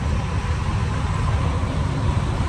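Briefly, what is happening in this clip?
A truck's diesel engine running steadily on the move.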